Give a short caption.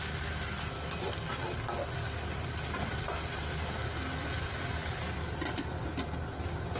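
Sweet potato leaves and anchovies sizzling in a wok as a metal spatula stir-fries them, with scattered scrapes and knocks of the spatula against the pan.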